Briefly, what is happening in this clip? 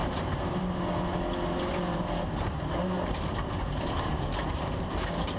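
Racing car's engine heard from inside the stripped cabin, driven hard: its pitch rises and drops back again and again as it is revved through the gears.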